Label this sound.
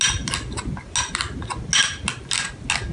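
spoon in bowl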